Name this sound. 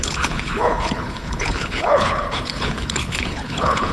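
dog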